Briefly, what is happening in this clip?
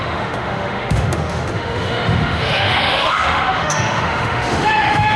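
Indoor volleyball being played in a large, echoing hall: a scatter of sharp ball hits on the court, several short shouts from the players, and a steady din of voices across the hall.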